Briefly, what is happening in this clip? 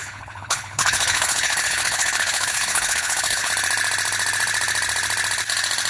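Toy boats running in a metal basin of water, a battery-powered toy warship with a small DC motor beside a tin pop-pop steam boat.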